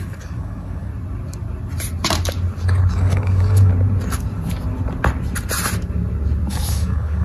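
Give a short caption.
Handling noise from a plastic action figure and a cardboard collector card: scattered rustles, light clicks and taps as the card is put aside and the figure is turned over and set down.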